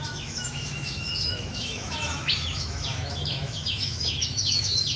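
Many caged songbirds chirping and calling at once: a dense run of short, high chirps, thickening in the last couple of seconds, over a steady low hum.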